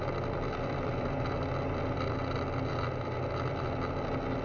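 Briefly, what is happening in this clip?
Foxbat A22LS light aircraft's Rotax 912 flat-four engine and propeller running steadily in flight, heard from inside the cockpit.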